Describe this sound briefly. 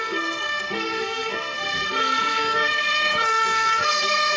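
Fire engine siren sounding, alternating between higher and lower notes in a repeating two-tone pattern.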